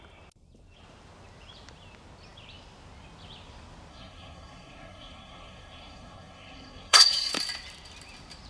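Disc golf disc slamming into the hanging chains of a Prodigy metal basket: a sudden loud metallic clash with ringing about three quarters of the way through, followed by a smaller clank a moment later.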